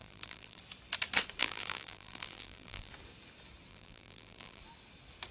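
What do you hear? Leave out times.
Several bursts of rustling and crinkling, like something moving through dry leaves or brush, over a steady high thin tone.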